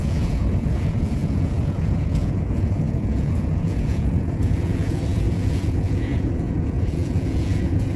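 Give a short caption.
Steady low rumble inside a light-rail car's cabin.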